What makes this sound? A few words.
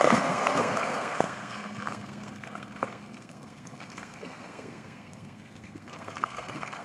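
dog splashing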